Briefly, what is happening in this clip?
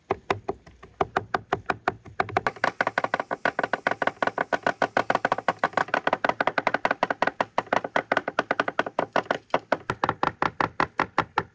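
Garlic being minced with two knives on a wooden cutting board.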